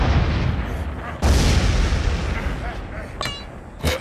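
Crumbling rock and falling rubble: a deep rumbling crash fading away, then a second sudden crash about one and a half seconds in that dies down slowly. A brief high voice-like squeak comes near the end.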